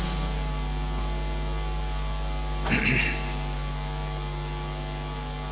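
Steady electrical mains hum with a stack of even overtones, running unchanged through a pause in speech. A brief faint sound comes about halfway through.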